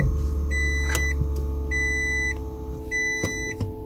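A Toyota Prius dashboard chime beeping over and over, each beep about half a second long and about one every 1.2 seconds, over a low steady hum of the car's running engine.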